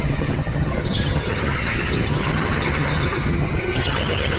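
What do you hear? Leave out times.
Electric rental kart's drive motor whining under an onboard camera, the pitch climbing on the straights and dropping into each corner, over loud rolling and rattling noise from the kart. Short high squeals come through in several corners.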